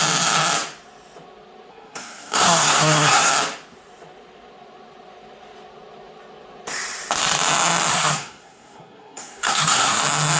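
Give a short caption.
Arc welding a steel reinforcement plate to the inside of a truck frame.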